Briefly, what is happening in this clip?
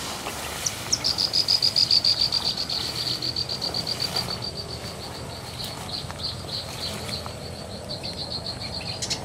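An insect trilling.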